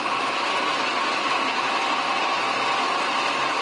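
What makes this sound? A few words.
metal lathe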